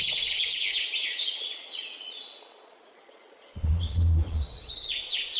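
Dough for custard cream donuts sizzling and crackling in hot frying oil in a pan, with a brief low rumble about three and a half seconds in as a spoon turns the pieces.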